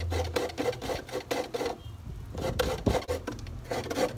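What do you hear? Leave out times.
Coconut flesh being scraped against a grater by hand in quick, repeated rasping strokes, pausing briefly a few times.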